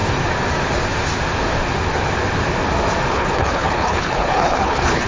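Steady running noise of a passenger train moving at speed, heard from inside the carriage: a continuous low rumble with no distinct clacks.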